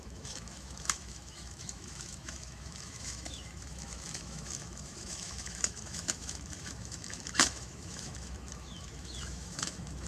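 Baby monkeys scrabbling over cardboard boxes: crackling scratches and scattered sharp taps on the cardboard, the loudest tap about seven and a half seconds in.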